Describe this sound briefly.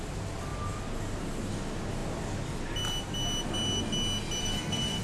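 Coconut vending machine beeping.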